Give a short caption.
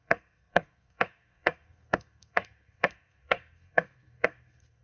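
Wood on wood.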